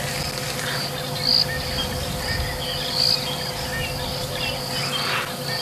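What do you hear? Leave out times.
Insects buzzing steadily in the surrounding bush, swelling and fading in patches, over a low steady hum. Faint leafy rustles come now and then as the elephant works his trunk in the bush.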